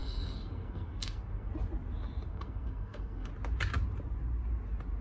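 Light clicks and taps from handling a laptop battery and unplugging its connector from the motherboard, with a short scrape near the start and the sharpest click near the end, over a low steady hum.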